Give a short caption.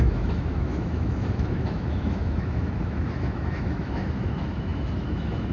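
Diesel-electric locomotive running light and moving slowly over the yard tracks, with a steady low engine rumble.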